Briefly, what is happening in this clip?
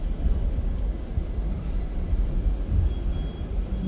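Hong Kong double-decker tram pulling away and running along its street rails, heard from the upper deck.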